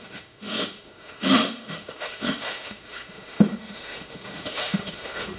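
A tire being worked onto a steel wheel by hand, with irregular rubbing and scuffing of rubber against the rim and one sharp knock about three and a half seconds in.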